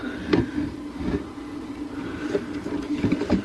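Knocks and rustling from a worker moving about in a stick-built bald eagle nest close to the nest camera's microphone, several sharp knocks over a steady low hum.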